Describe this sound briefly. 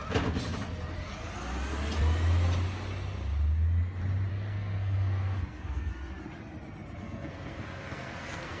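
Natural-gas Autocar ACX garbage truck with a McNeilus ZR automated side-loader at work: the engine runs steadily while the arm lifts and dumps a cart into the hopper, with a run of sharp clanks and bangs as the cart is shaken out. Later the engine rises as the truck pulls away.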